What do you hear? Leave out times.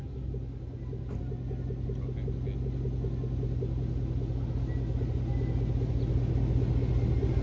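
2005 Chevrolet Tahoe's V8 idling through its new exhaust.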